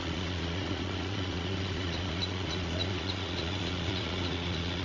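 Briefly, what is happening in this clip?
Single-head edge milling machine running steadily with a constant hum.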